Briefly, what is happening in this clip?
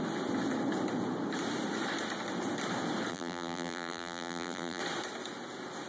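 Heavy hail hitting window glass: a dense, rapid clatter of countless small impacts over a steady rush.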